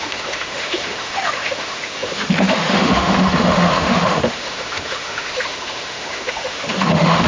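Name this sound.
pouring water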